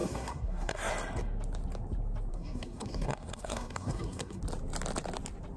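Close handling of a small cardboard jewellery box and its packaging: rustling and crinkling with many small clicks and taps as the lid is opened and the contents are lifted out.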